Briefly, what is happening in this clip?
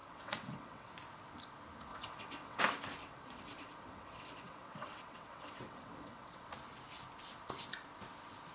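Crunchy corn cheese curls being bitten and chewed: a scattering of short, sharp crunches.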